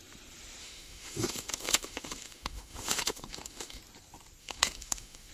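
Irregular rustling and small crackles, with a few sharper snaps, from movement over a mossy forest floor strewn with dry twigs.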